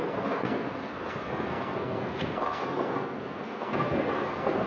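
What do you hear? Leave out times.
Bowling center din: balls rolling down the lanes in a steady rumble, with pins crashing and sharp clacks several times.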